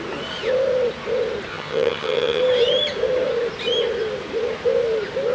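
A pigeon cooing over and over in short low notes, about two a second, starting about half a second in. A few brief high chirps from a small bird come in around two and a half and three and a half seconds in.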